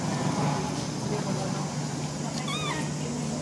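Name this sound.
monkey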